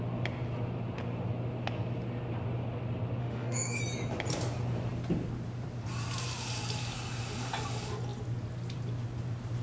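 Water running from a single-lever bathroom faucet into a porcelain sink, starting about six seconds in and shutting off a couple of seconds later, over a steady low hum. A short squeaky creak comes about four seconds in.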